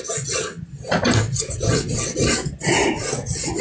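Charcoal pencil scratching on toned drawing paper in faint, quick sketching strokes, about four a second.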